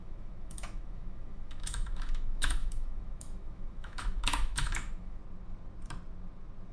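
Computer keyboard keys being pressed in irregular taps and short quick runs, busiest around one and a half to two and a half seconds in and again around four and a half seconds in.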